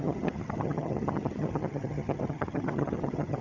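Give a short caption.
Gusty wind buffeting the microphone, with waves breaking on a rocky shore underneath.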